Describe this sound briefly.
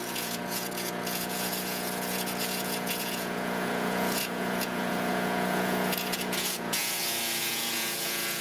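Cub Cadet CS 3310 gas chipper shredder's engine running steadily under load, with irregular bursts of crackling and grinding as yard waste is fed in and shredded.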